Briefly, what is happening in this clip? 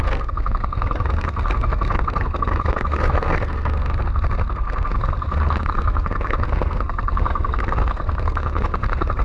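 Outrigger fishing boat's engine running steadily under way, with wind rumble on the microphone and the hull splashing through rough waves.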